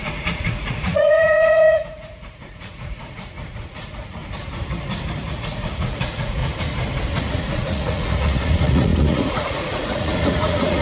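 Bulleid West Country class steam locomotive 34092 City of Wells sounds its whistle once, briefly, about one and a half seconds in. Then the steam hiss, exhaust and rolling noise of the locomotive and its train grow steadily louder as it draws near.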